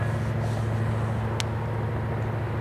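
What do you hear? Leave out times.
Union Pacific diesel-electric locomotives running as they approach, a steady low engine drone.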